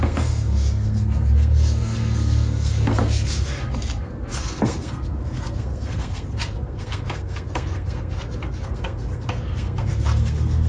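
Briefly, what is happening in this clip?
A gloved hand rubbing and smearing acrylic paint across a stretched canvas.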